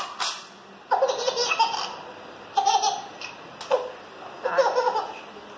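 Baby laughing in short giggly bursts, five or six bouts about a second apart.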